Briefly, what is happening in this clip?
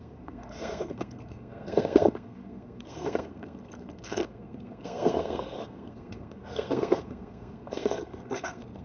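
Close-miked eating of phở.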